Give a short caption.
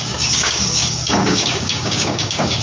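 A valve where a hose hangs from an overhead pipe being opened.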